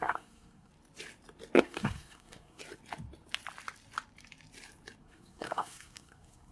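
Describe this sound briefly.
Thick old slime being squeezed, folded and stretched by hand, giving irregular sticky crackles and small pops.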